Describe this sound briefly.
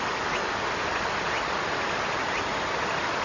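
Steady rushing of a river's flowing water.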